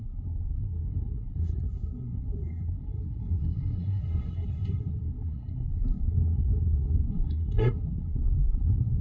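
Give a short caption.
Steady low rumble of a car driving, heard from inside the cabin.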